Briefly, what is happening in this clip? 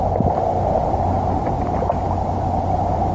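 Steady rush of a small river running over stones.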